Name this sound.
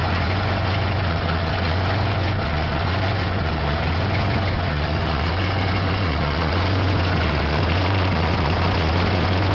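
car engine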